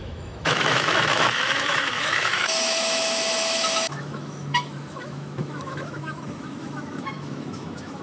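Blender loud with ice and milk in the jar, grinding for about two seconds, then settling into a steady high whine as the mix turns smooth. The whine cuts off suddenly, leaving a faint low hum.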